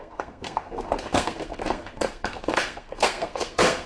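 Moulded plastic packaging tray crackling and clicking as a hand rummages in it, in a quick irregular run of small clicks, with a louder snap just before the end.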